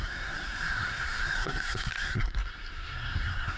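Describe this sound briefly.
Ocean surf breaking over rocks, a steady rushing wash with wind rumbling on the camera microphone.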